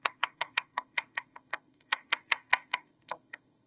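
Quick, light taps on a hard surface, about five or six a second, in two runs with a short break near the middle, fading at the end.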